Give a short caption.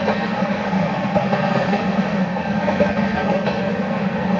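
Mixed freight train's cars rolling past at steady speed: steel wheels running on the rails, a steady rumble with no let-up.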